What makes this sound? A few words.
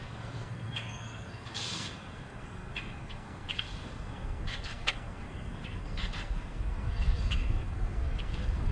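blackbird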